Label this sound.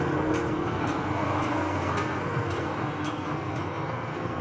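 saw set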